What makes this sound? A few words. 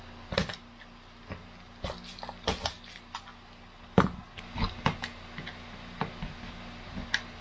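utility knife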